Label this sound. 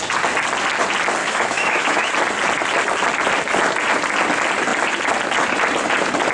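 applause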